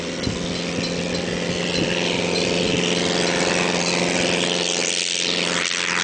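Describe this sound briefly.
Piper PA-28 Cherokee single-engine propeller plane climbing out after takeoff and passing overhead.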